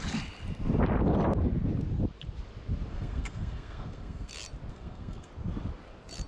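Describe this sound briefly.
Wind buffeting the microphone.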